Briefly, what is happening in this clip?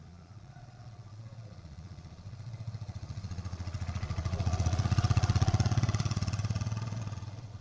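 A motor vehicle's engine, most like a motorcycle, passes close by.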